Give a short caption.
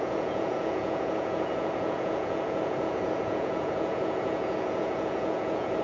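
BNSF diesel-electric locomotive idling, a steady engine drone with constant humming tones that does not change.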